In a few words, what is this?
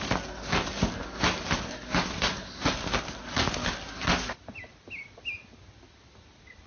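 duckling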